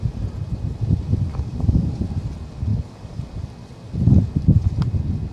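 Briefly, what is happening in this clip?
Wind buffeting the microphone in irregular gusts, a low rumble that rises and falls.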